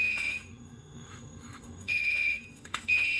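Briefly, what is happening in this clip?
Fire alarm horn on an FCI FC2224 panel sounding in the temporal-3 evacuation pattern.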